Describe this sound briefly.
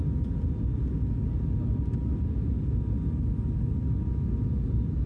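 Loud, steady low rumble of a vehicle in motion, heard from inside.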